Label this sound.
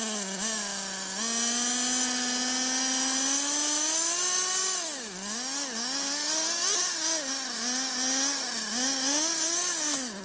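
RC car engine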